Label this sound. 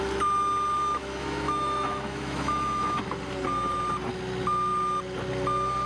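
track loader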